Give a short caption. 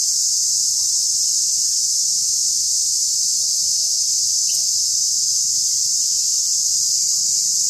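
Steady, loud, high-pitched droning of an insect chorus, unbroken throughout, over a low rumble.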